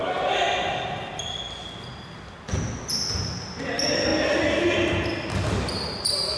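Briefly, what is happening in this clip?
Indistinct voices of players calling out, echoing in a large sports hall, with a basketball bouncing on the hardwood court now and then. There are short high squeaks, likely from sneakers on the floor.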